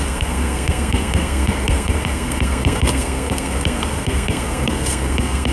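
Stylus tips clicking and tapping on a tablet's glass screen during handwriting: a string of faint, irregular clicks, several a second, over a low steady hum.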